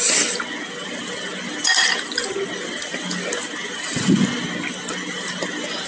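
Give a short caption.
Metal spoon clinking against a glass plate as topping is spread on bread slices.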